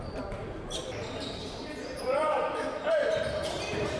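Live sound of an indoor basketball game in a large, echoing gym: a basketball bouncing on the hardwood court under the low hum of the hall, with a couple of short shouts from players later on.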